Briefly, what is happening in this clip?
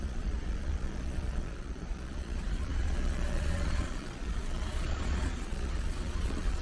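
Street traffic: a small box truck's engine running close by, over a steady low rumble of other vehicles.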